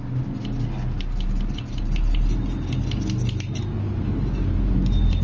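Irregular metallic clicks and scrapes as tools and fingers work at an air cooler fan motor's end bell and shaft to free it, over a loud low rumble that grows louder toward the end.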